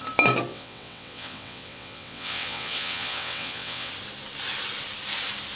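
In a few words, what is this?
wok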